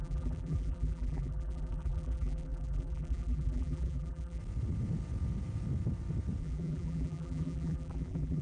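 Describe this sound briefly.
A 75 hp Chrysler outboard motor runs steadily at towing speed, heard from aboard the boat, with wind buffeting the microphone.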